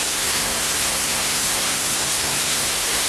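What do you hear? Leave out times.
TV-static white noise: a steady, even hiss with no breaks or changes, brightest in the treble.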